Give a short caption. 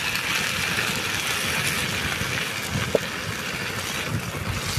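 Chicken frying in a pan over an open wood fire: a steady sizzle and hiss with small crackles, slowly growing quieter.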